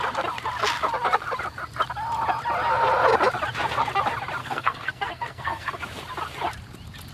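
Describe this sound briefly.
A flock of chickens clucking busily at feeding time.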